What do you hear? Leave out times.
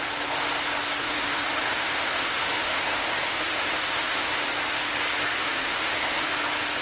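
Fire hose streams spraying water, a steady loud hiss, with a steady low hum underneath.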